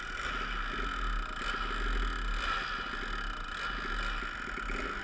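Kawasaki KDX200 two-stroke single-cylinder dirt bike engine running under way, its revs repeatedly rising and falling. Wind rumbles on the microphone.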